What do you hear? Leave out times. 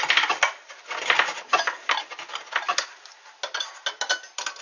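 Victorinox Swiss Army knife's hook-type can opener cutting around the lid of a tin can.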